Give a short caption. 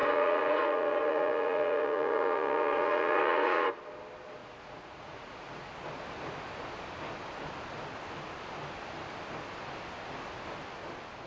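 Steam locomotive whistle blowing a long blast, two short blasts.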